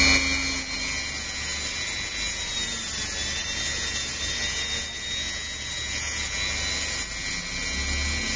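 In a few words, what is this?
rotary tool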